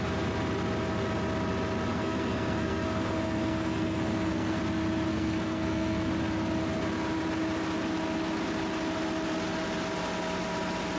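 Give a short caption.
John Deere 4045 four-cylinder turbodiesel of a 129 kW generator set running at a constant speed, a steady drone with a few held tones.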